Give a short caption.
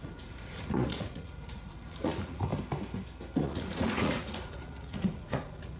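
Kittens playing.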